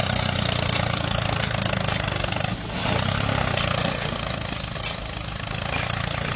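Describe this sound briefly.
Tractor engine running steadily at an even pace.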